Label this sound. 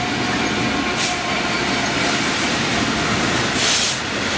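freight train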